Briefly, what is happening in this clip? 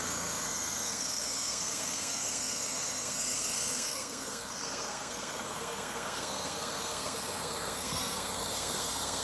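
LEGO V-twin vacuum engine running on a vacuum cleaner's suction: a steady mechanical whirring noise.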